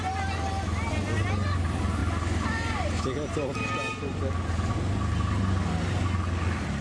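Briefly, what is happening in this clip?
Auto-rickshaw (tuk-tuk) engine running in slow stop-and-go traffic.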